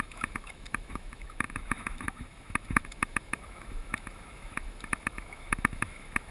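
Shallow water splashing and sloshing around hands and a bonefish as the fish is grabbed and lifted out, many sharp irregular splashes.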